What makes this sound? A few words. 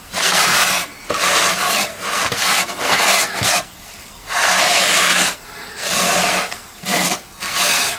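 hand rubbing carpet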